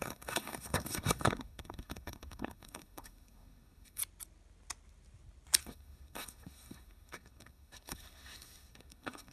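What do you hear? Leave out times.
Scissors snipping open a paper envelope in a run of short, sharp snips, with paper rustling as the bag is handled and opened.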